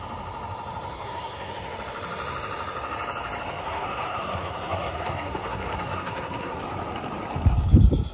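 Two Mamod Boulton model diesel locomotives double-heading a train of coaches past on a garden railway, their drive whirring steadily with a thin whine. A brief low thump about eight seconds in.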